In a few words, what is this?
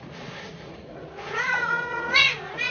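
kitten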